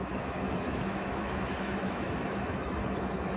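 Steady engine noise of an airliner taxiing on the apron, with a faint low hum under it.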